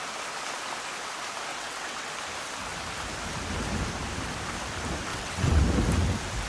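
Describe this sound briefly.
Steady downpour of rain on jungle foliage and a pool's surface.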